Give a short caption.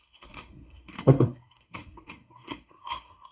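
A person biting into and chewing a crisp, thin One Chip Challenge chip, close to the microphone.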